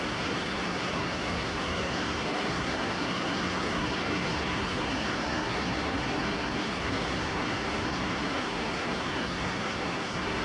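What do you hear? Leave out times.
Heavy thunderstorm rain pouring down steadily, an even hiss.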